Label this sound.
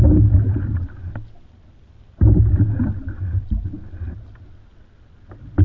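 canoe paddling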